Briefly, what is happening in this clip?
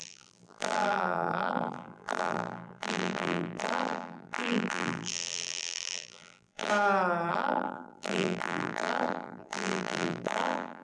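A man chanting rhythm-reading syllables, short 'ta' and 'ti' sounds on an even beat, each falling in pitch, reading out a 2/4 rhythm exercise.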